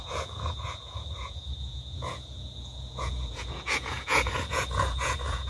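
Bully-breed dog panting rapidly, about three or four quick breaths a second.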